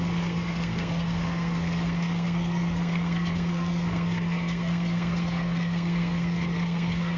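Ködel & Böhm threshing machine running at a steady speed while threshing sheaves of straw: a constant, even drone with a low hum over a rushing noise.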